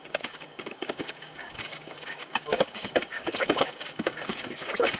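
Irregular light knocks and clicks from the panels and hardware of a flat-pack particleboard bookcase being handled during assembly, with a few louder knocks around the middle.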